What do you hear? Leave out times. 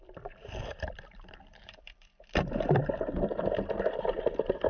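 Underwater audio of a band-powered speargun being fired.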